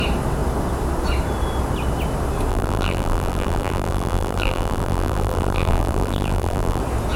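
A small bird chirping, short high calls repeated about once a second, over faint steady low outdoor rumble.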